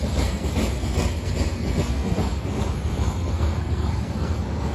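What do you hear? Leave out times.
Freight train of hopper cars rolling past at close range: a steady low rumble of wheels on rail with a rhythmic clickety-clack of wheels over the rail joints.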